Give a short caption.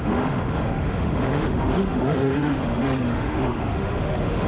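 Yamaha YZ125 two-stroke single-cylinder engine being ridden hard.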